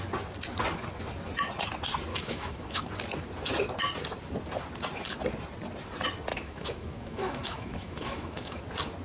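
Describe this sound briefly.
Close-up eating sounds: a person chewing, with irregular sharp clicks and taps of chopsticks against a ceramic plate.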